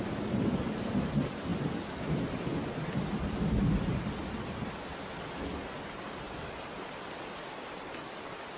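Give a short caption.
Heavy rain falling steadily, with two rolls of low rumbling thunder.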